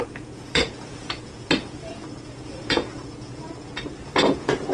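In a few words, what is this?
rolling pin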